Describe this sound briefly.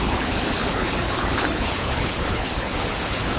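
Outdoor ambience.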